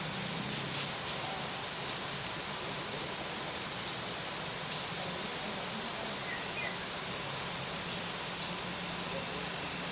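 Steady hiss of falling rain, with a few faint bird chirps about halfway through.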